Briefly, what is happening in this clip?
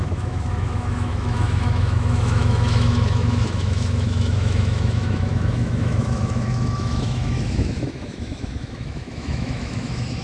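GE Evolution-series (GEVO) diesel locomotive passing close.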